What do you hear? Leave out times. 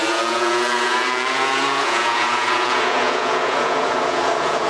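Suzuki GSX-RR MotoGP bike's inline-four engine accelerating out of a corner.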